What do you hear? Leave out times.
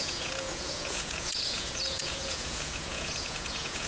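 Small birds chirping in short, scattered high calls. Three sharp clicks stand out.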